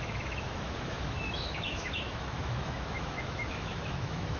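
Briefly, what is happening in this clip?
Open-country outdoor ambience: a steady low rumble and hiss.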